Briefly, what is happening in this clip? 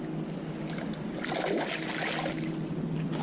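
A hooked peacock bass splashing and thrashing at the water's surface as it is reeled in close to the bank.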